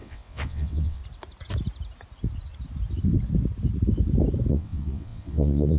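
Wind buffeting the microphone in uneven gusts, stronger from about two and a half seconds in. Early on a faint, rapid high trill runs for about a second, with a few light clicks.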